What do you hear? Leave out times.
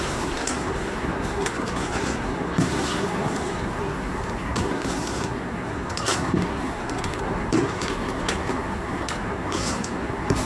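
Steel ladle stirring thick fermented rice batter in a stainless steel bowl: a steady wet squishing swish.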